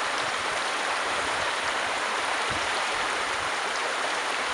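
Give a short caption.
Shallow mountain river rushing steadily over rocks and around snowbanks.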